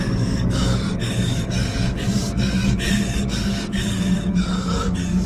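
A woman breathing hard and fast in distress, quick ragged breaths about two a second, over a low steady hum.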